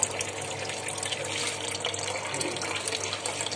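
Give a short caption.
Water splashing and trickling in a tarpaulin fish tank over a steady low hum.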